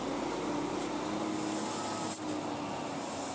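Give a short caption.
Diesel engines of loaded cargo trucks running as they drive past, the engine note wavering.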